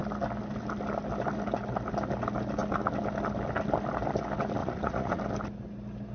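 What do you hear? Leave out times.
A stainless stock pot of pinto beans at a rolling boil, bubbling and popping unevenly, with a steady low hum underneath.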